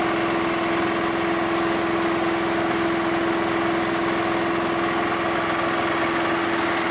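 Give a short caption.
Small single-cylinder diesel engine running steadily, belt-driving a grass chopper, with a steady whine over the engine noise.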